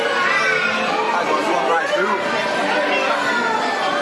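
Indistinct chatter of several people's voices talking over one another.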